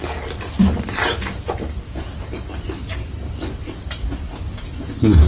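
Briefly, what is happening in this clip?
Close-up mouth sounds of biting into and chewing fried spleen coated in chili sambal: a run of soft wet clicks and smacks.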